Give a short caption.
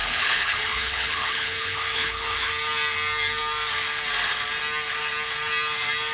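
Braun Series 5 5018s electric foil shaver running steadily against the face and neck, a constant motor hum.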